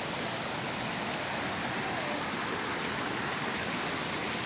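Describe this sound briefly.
Shallow stream rushing steadily over rock ledges and small cascades.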